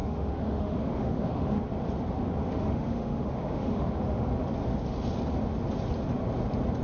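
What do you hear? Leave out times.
Vehicle driving steadily on a paved road, heard from inside the cabin: a constant low rumble of engine and tyre noise, with a few faint ticks.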